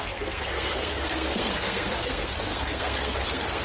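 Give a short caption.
River water flowing fast after heavy rain: a steady trickling, with many small splashes, over a steady low rumble.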